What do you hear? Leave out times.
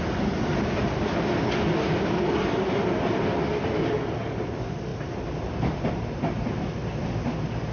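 Electric commuter train running.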